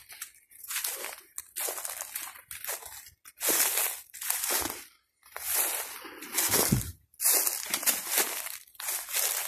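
Footsteps crunching through dry leaf litter and dry grass, about one step a second.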